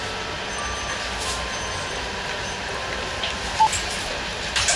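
Steady background rumble and hiss of the shop, with a spoon clinking once against the ceramic bowl about two thirds of the way through and some brief scraping near the end as rice is stirred into the ramen.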